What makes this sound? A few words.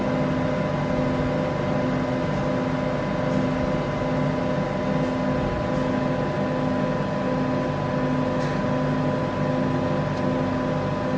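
leak detector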